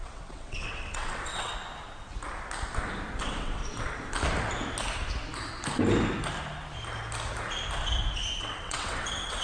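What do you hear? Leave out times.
Table tennis rally: the ball clicking back and forth off the bats and the table, with short high squeaks of players' shoes on the court floor.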